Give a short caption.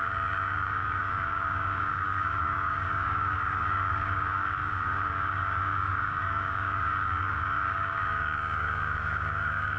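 Paramotor engine and propeller running steadily at cruise power in flight, a loud, even drone with no change in pitch.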